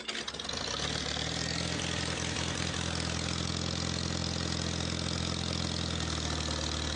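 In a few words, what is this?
tractor engine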